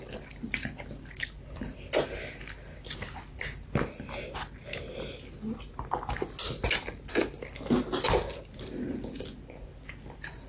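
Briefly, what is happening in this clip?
Close-up eating sounds: a person biting and chewing spicy noodles and pan-fried dumplings, with irregular sharp crunchy clicks throughout.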